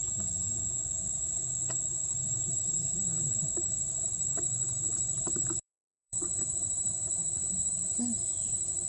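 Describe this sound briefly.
Insects singing in one steady, unbroken high-pitched drone, over a faint low hum.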